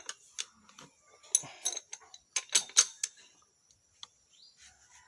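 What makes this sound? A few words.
wrench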